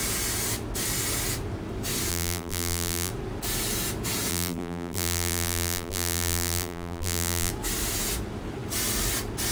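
Aerosol can of Plasti Dip rubber coating spraying in a dozen or so short bursts, each under a second, with brief pauses between: a light first dusting coat going onto a wheel rim.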